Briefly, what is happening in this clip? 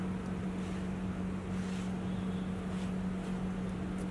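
A steady low hum over a noisy background, with scattered clicks and scrapes throughout.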